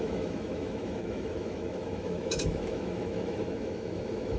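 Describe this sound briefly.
Gas camp stove burner turned on and lit with a match.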